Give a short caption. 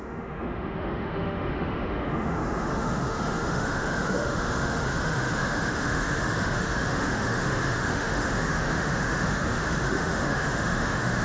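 Waterfall crashing into its pool.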